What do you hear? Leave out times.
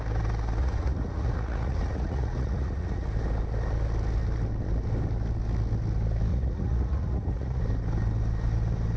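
Helicopter hovering low and setting down on a helipad, its rotor turning and engine running loud and steady, with a steady high whine over the rotor noise.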